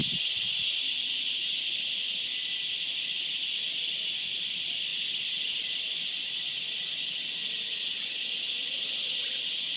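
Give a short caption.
Steady, continuous high-pitched insect chorus, an unbroken hiss that does not rise or fall.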